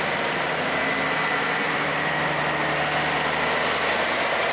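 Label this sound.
road traffic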